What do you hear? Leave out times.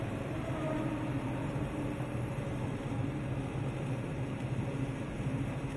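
TIG welding arc burning steadily, a constant low hum with an even hiss over it.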